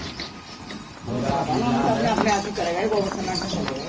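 Indistinct voices of people talking in the background, starting about a second in, with a few faint knocks and scuffs before them.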